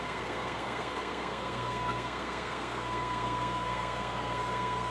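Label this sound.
chainsaw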